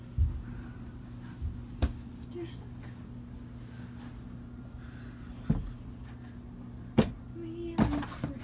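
Scattered knocks and bumps in a small, cramped room, the sharpest about seven seconds in, over a low steady hum, with quiet voice sounds near the end.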